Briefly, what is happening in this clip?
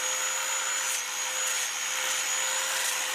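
Corded angle grinder fitted with a sanding disc running steadily while sanding a chainsaw-carved wooden pumpkin: a constant motor hum and high whine under the rasp of the disc on the wood, the pitch wavering slightly as the disc is pressed on.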